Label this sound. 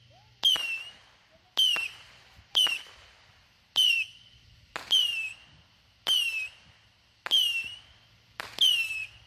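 firework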